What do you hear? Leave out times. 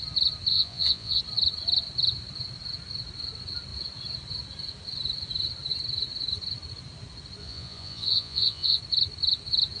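An insect calling.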